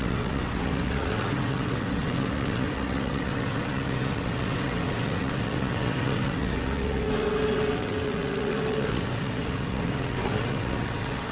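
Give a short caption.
John Deere farm tractor engine running steadily under way across a field.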